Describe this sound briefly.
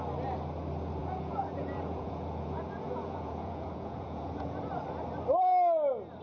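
Vehicle engines running steadily as cars and a light truck crawl through a hairpin bend, with faint voices behind.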